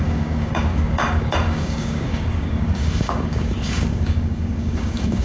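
A plastic spatula scraping and knocking against a coated frying pan and a ceramic plate as stir-fried noodles are dished up, with three sharp clinks between about a half and one and a half seconds in.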